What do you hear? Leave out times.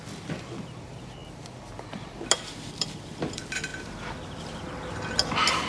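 A fork clinking and scraping against a plate in scattered light taps.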